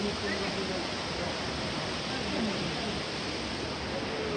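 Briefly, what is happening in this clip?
Steady rush of the 27-metre Kamieńczyk Waterfall, a mountain waterfall falling in three cascades into a rocky pool. Faint voices are heard under it.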